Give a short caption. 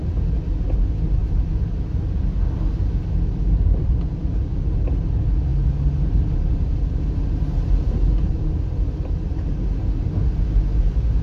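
Steady low rumble of a moving car heard from inside the cabin: engine and tyre noise on a wet road.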